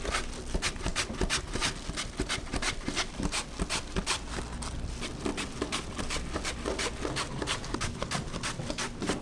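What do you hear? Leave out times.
Kitchen knife chopping on a plastic cutting board.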